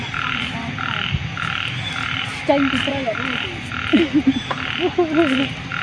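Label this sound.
frog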